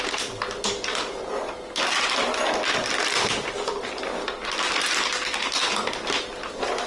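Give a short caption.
A spatula scraping mashed potato out of a stainless steel pot and knocking against it, with a plastic piping bag rustling as the mash is spooned in: a run of irregular clicks and short scrapes.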